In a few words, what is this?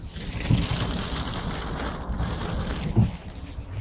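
rustling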